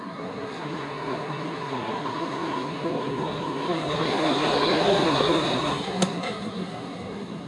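LA Metro NABI 45C transit bus pulling away and driving past close by. Its engine and tyre noise grow to their loudest about four and a half to five and a half seconds in, then fade as it goes up the road.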